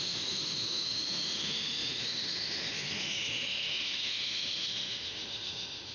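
A train passing on the station tracks: a loud rush of wheels on rail with a high squealing note that slides a little lower. It swells through the first half and fades away over the last few seconds.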